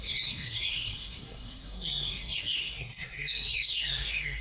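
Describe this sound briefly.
A chorus of several songbirds singing, with quick chirps and trills overlapping.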